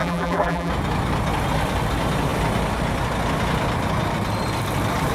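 An engine running steadily under a loud, even background noise.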